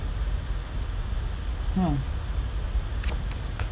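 Two sharp clicks of a tarot card being turned over and laid down, about half a second apart near the end, after a brief spoken 'hmm'.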